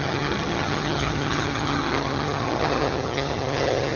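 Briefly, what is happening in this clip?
New Holland TM190 tractor engine running as it tows a two-axle trailer close by, growing quieter as it drives away.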